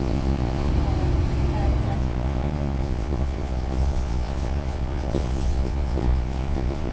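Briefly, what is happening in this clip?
The Caterpillar C13 ACERT diesel engine of a 2009 NABI 40-SFW transit bus, heard from the rear seat while the bus is under way.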